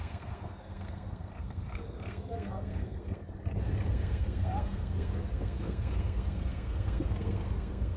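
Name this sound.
boat engine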